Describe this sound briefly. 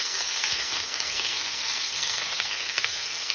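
Beef short-rib steaks searing in hot oil in a nonstick pan: a loud, steady sizzle with scattered crackles and pops of spattering fat.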